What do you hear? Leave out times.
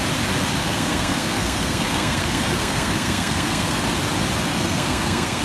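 Waterfall: falling water making a steady, unbroken rushing noise that holds the same level throughout.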